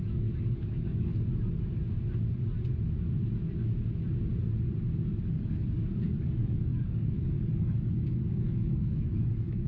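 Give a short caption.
Steady low rumble inside the cabin of a Boeing 777-200ER airliner in flight: engine and airflow noise heard at a window seat over the wing, on descent to land.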